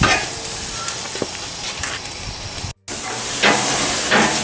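Sausages sizzling on a hot gas grill, a steady hiss, with a few short clicks and scrapes of metal tongs on the grate as they are turned. The sound cuts out for an instant about three seconds in, then the sizzle comes back louder.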